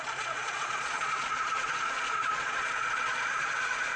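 Food processor motor running steadily with a constant whine, whipping cream cheese, feta and goat cheese into a spread.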